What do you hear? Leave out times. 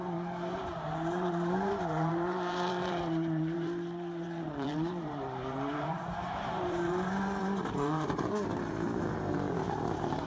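Subaru WRX STI rally car's turbocharged flat-four engine held at high revs and blipped up and down while the car drifts, with tyres squealing.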